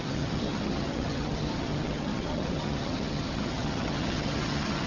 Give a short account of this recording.
equipment used: H4 Zoom Flash Recorder, Entering the biodome and walking toward the bat room